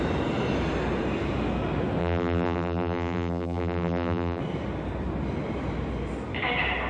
Willoughby St, Brooklyn, NY, USA - Jay Street–MetroTech Station at Night
Jay Street–MetroTech Station.
Late-night commuters, and train announcements.
United States, February 2022